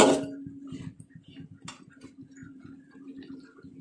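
Metal spatula stirring duck pieces in sauce in a steel wok: a loud clank against the pan just after the start, a lighter tap about one and a half seconds in, and soft scraping and ticks, over a steady low hum.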